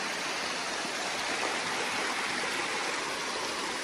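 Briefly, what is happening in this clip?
Steady rush of a waterfall and the creek below it: a constant, even splashing hiss of falling and running water.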